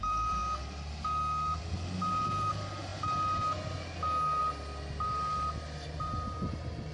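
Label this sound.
reversing alarm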